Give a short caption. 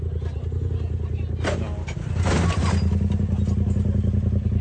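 Off-road vehicle engine sounds mixed with voices.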